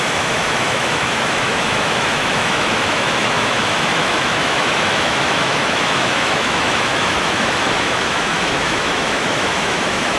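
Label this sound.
river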